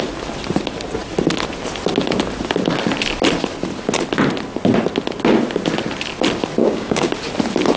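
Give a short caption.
Footsteps of several people walking on a hard floor.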